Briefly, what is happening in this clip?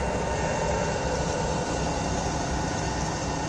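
Drain jetting machine's engine and high-pressure pump running steadily while jetting a blocked road offlet, with the rush of water through the pipe.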